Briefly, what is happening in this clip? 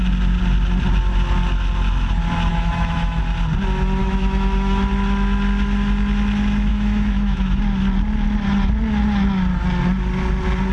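125cc two-stroke shifter kart engine running at racing speed, heard from on board: its pitch climbs steadily through each gear and drops at every gear change, again and again.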